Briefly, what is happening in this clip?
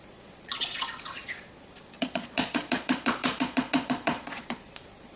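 Crinkling and clicking of a yeast pack and a plastic fermenter lid being handled as yeast is pitched into the bucket.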